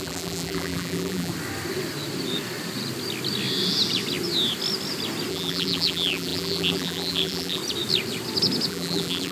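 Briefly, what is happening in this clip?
Outdoor birdsong: many quick high chirps and twitters over a steady low background rumble.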